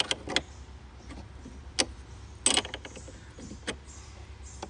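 Metal spanner clinking against a car battery's terminal clamp nut: a handful of short, sharp clicks at uneven intervals as it is fitted and worked on a nut that is not turning.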